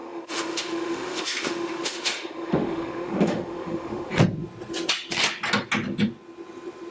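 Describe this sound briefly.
Metal bars and hinges of an aluminum balanced-arm mount being handled and swung: a string of irregular clicks, knocks and rattles, over a faint steady hum.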